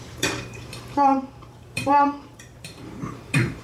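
Metal forks clinking and scraping against glass dinner plates as two people eat, in a few short sharp clicks with the loudest at the very start.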